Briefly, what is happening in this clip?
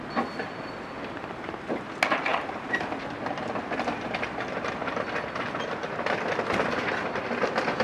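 Wooden street-food stall cart rattling and clattering as it is wheeled over brick paving.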